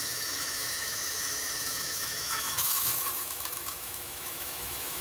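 Waterpik PowerPulse handheld shower head spraying water on its first spray setting, a steady rushing hiss. About halfway through it swells briefly and turns brighter.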